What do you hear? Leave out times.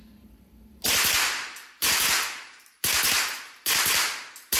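Suppressed 9mm HK MP5 fired in single shots in an indoor range bay.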